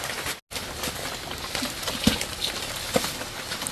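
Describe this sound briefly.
Light rain pattering steadily.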